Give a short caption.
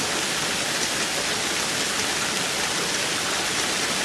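Rain falling steadily, an even hiss with no breaks or thunderclaps.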